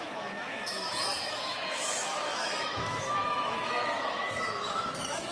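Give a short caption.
Basketball being dribbled on a hardwood gym floor, echoing in a large hall, with voices from players and spectators around it.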